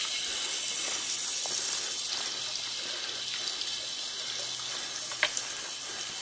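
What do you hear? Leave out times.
Water running steadily from a spout into a bucket, fading a little as it goes on.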